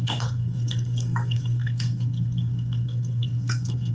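Close-miked chewing of a mouthful of rice: scattered wet mouth clicks and smacks. A steady low hum runs underneath.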